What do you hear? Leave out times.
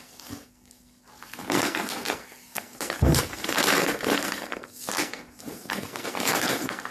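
Clear plastic bags crinkling and rustling in irregular bursts as bagged tubs are lifted out and handled, with two dull knocks.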